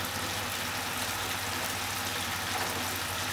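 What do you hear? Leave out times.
Pork belly, okra and onion in sauce sizzling steadily in a frying pan.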